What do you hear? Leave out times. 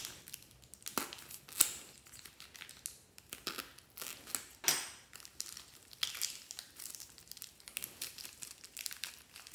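Thin plastic packets crinkling and crackling as hands squeeze and crumple them to push soft clay out. The crackles come thick and irregular, with a few short pauses.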